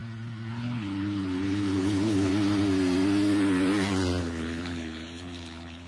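A motocross bike's engine passing by at speed, getting louder as it approaches, loudest about three and a half seconds in, then fading as the bike rides away.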